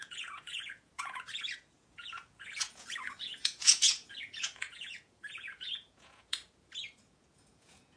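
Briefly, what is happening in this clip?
Male budgerigar warbling and chattering to its own mirror reflection: a steady soft chatter broken by a handful of loud, sharp chirps.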